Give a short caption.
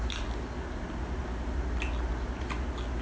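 Crispy fried chicken being eaten: a few short, sharp crunches of its crisp skin and crust, spaced irregularly over a low steady hum.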